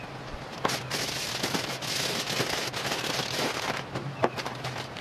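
Aluminium foil crinkling and crackling as it is folded and pressed around ribs, a dense run of quick crackles starting about a second in and easing off near the end.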